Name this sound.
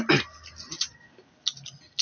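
cough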